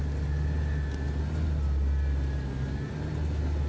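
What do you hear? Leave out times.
A 4x4's engine heard from inside the cab, working at low speed off-road, its note stepping up and down as the throttle is worked. A thin high whine runs over it for much of the time.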